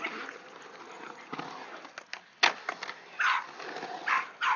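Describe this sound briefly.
A small dog barking again and again in short sharp barks, sometimes two in quick succession, over the rolling rumble and clacks of skateboard wheels on a concrete bowl.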